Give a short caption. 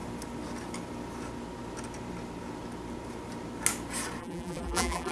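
Small plastic toy train track pieces clicking and rattling as they are handled and snapped together on a tabletop. The clicks are scattered.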